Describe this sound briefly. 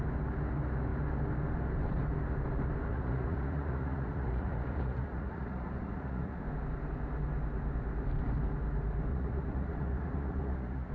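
A car's engine and road noise heard from inside the cabin while driving.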